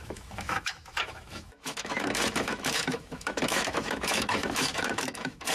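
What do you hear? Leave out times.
Hand ratchet clicking in quick runs with metal scraping as the coolant expansion tank's bracket bolts are driven in, after a few scattered light clicks.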